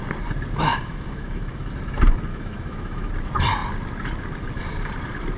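Small waves slapping and lapping against the hull of a small aluminium boat, with one sharp knock a little after two seconds in.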